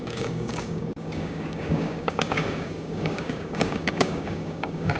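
Scattered light clicks and taps of things being handled in a kitchen, over a faint steady hum.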